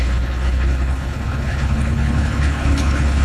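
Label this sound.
backup alarm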